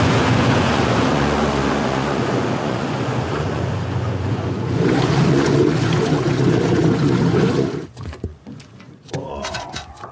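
Suzuki outboard motor running at speed, with wind and water rushing past the boat underway. About seven and a half seconds in it gives way to much quieter sound with scattered small knocks.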